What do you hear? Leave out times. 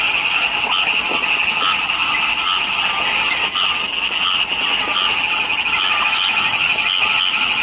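Dense chorus of many frogs calling at once after heavy rain: a high, continuous trilling layer with lower, shorter calls repeating over it.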